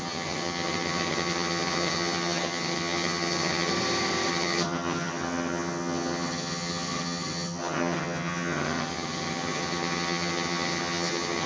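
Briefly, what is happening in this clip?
Five-axis CNC mill roughing a 303 stainless steel putter head: the spindle and cutter make a steady, pitched machining whine.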